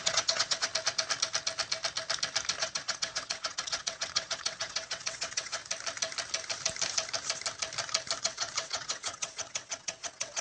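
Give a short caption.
Homemade Stirling engine running with its piston-driven water pump, its crank linkage and pump making a rapid, steady mechanical clicking.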